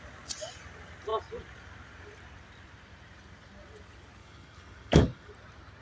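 A single sharp, loud thump about five seconds in, over a quiet background hiss, with a faint click and a brief faint voice-like sound near the start.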